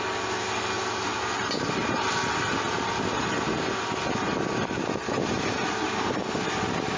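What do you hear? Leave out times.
GM GT22CW diesel-electric locomotive hauling a loaded freight train, its engine running steadily with a constant whine.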